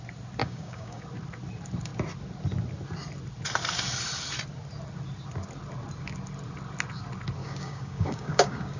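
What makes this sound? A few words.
hamster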